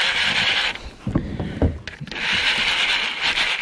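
Baitcasting reel running: a steady rasping whirr, a few low knocks a little over a second in, then the whirr again, in line with a cast of a flutter spoon and the start of the retrieve.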